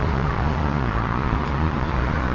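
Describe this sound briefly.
Steady vehicle and road-traffic noise: an even, continuous low rumble with a hiss over it and no distinct events.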